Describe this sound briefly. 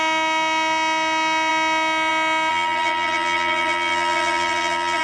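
Air horn of a WDM-3A diesel locomotive blowing one long, steady blast.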